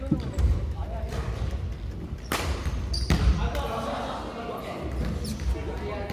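Badminton in a large sports hall: footfalls thudding on the wooden court floor, two sharp cracks of racket on shuttlecock midway, and short shoe squeaks near the end, with the hall's echo.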